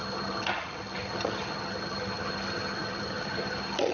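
A spoon clicking against a serving bowl: a light click about a second in and a sharper one near the end, over a steady electrical hum.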